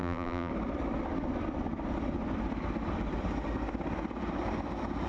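Large Mi-8/Mi-17-type transport helicopter flying low overhead: a loud, steady rotor and turbine noise.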